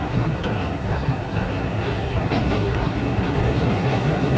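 Ichibata Electric Railway train approaching, its low rumble growing louder, with a sharp wheel clack about halfway and another near the end. Over it a Japanese level-crossing warning bell rings in even, repeated dings.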